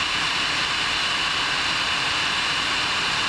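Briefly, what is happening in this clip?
Pitts biplane's piston engine and propeller running steadily in flight, heard through an onboard camera as a loud, unchanging drone mixed with wind rush.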